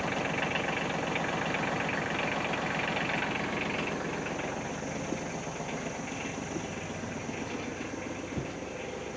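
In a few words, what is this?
engine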